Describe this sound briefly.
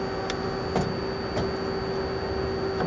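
Steady machine hum at one pitch with a faint high whine, broken by scattered light clicks and knocks.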